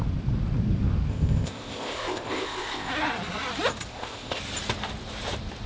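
Wind rumbling on the microphone for about two seconds, cutting off suddenly. Then come rustling and scattered clicks, knocks and short squeaks while a canvas tent is being pitched.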